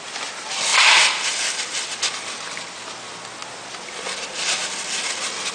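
A thin plastic sheet crinkling and rustling under a finger as thermal paste is rubbed across a laptop processor die through it. One loud crinkle about half a second in, then lighter scattered rustles.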